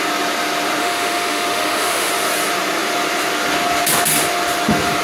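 Electric fan running with a steady hum and a faint whine. Two brief knocks sound about three and a half seconds in.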